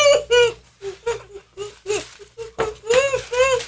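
A woman whimpering and moaning in a string of short, high-pitched cries with rising and falling pitch, in pain from the burn of a hot chilli toffee.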